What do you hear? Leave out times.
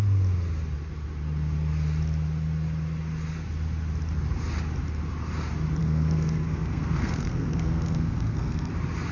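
A 9th-gen Honda Civic Si's 2.4-litre K24 four-cylinder heard from inside the cabin through a Yonaka 3-inch exhaust and catless downpipe: a steady low exhaust drone while cruising.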